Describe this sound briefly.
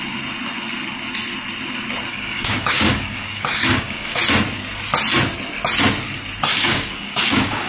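A machine running through a repeating cycle.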